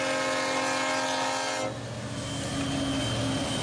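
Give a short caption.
Norfolk Southern diesel freight locomotives approaching with a steady low engine rumble while the horn sounds a chord in four blasts.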